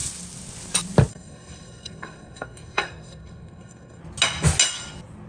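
Pancakes sizzling in a frying pan, stopping after about a second and a half, followed by a few light knocks. About four seconds in, three sharp clinks ring briefly: a metal knife and fork set down on a ceramic plate.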